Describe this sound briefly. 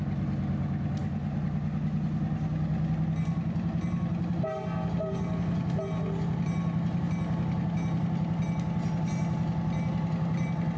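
EMD SW1500 switcher's 12-cylinder diesel engine working under load as it pulls a heavy train of loaded covered hoppers: a steady engine drone with the rumble and clack of wheels over the rails.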